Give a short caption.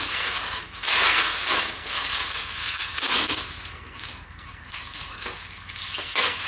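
Shiny metallic gift wrap crinkling and tearing as a present is unwrapped by hand: irregular sharp rips and crackles.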